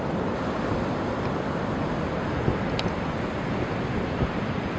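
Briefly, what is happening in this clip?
Heavy storm surf after a hurricane, big sloppy waves breaking and washing up the beach in a continuous rush, with wind rumbling on the microphone and a few brief bumps.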